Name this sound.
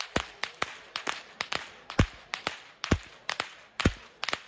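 whip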